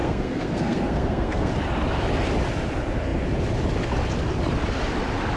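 Surf washing in over a shallow reef flat, a steady rush of water with wind buffeting the microphone.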